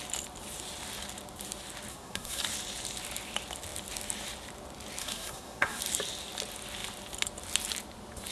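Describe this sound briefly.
Spatula stirring chunks of dark chocolate and butter as they melt in a glass bowl over hot water, with soft scrapes and light clicks against the glass throughout.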